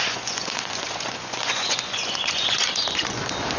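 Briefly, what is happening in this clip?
Small campfire of split wood and kindling crackling, with frequent sharp pops.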